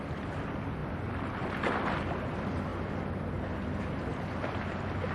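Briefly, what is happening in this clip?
A cargo ship's engine drones steadily as it passes, under a rushing noise of wind on the microphone and water.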